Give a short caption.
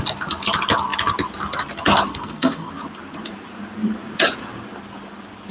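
Computer keyboard typing.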